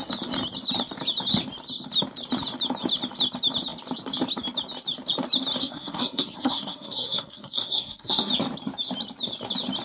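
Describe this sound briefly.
A brood of young chicks peeping without pause in a dense, high-pitched chorus, with a steady patter of small taps and scratches from their pecking at food on cardboard.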